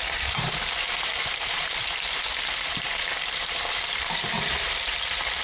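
Beef short ribs searing in hot olive oil in a Dutch oven: a steady sizzle with scattered sharp crackles as more ribs are laid into the pan with tongs.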